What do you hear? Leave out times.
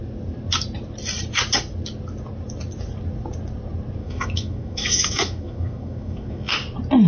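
A woman chewing with small mouth clicks.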